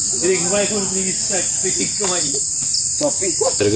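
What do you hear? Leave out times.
Steady, high-pitched insect chorus droning without a break.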